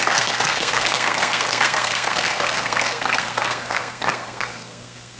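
A congregation applauding softly, thinning out to a few scattered claps about three and a half seconds in.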